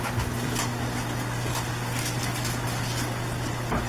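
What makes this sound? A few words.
water tap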